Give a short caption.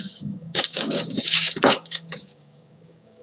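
One-inch score tape, a double-sided adhesive tape, being laid along a chipboard spine strip and rubbed down by hand: short, irregular bursts of tape and rubbing noise.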